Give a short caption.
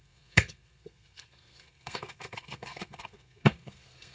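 Hands-on cleaning sounds: several bouts of rapid scrubbing strokes, one stretch of steady hissing, and a few sharp knocks.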